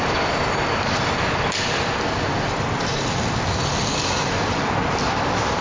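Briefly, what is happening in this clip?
Steady roar of highway traffic passing over the bridge deck overhead.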